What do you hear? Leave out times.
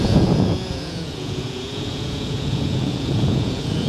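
Quadcopter drone's electric motors and propellers whining in flight, picked up by a camera mounted on the drone itself. The pitch slides up and down with the throttle as it lifts off and flies.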